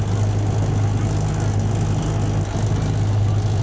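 Rheineck–Walzenhausen railcar running, heard from inside the car: a steady low hum over an even rumbling running noise.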